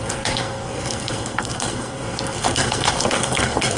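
Rubber spatula mashing and pressing a soft egg-yolk filling against the sides of a ceramic bowl: irregular soft squishes and taps that come quicker and a little louder from about halfway through.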